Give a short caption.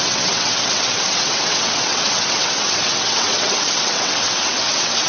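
Steady, heavy rain: a dense, even hiss of falling drops.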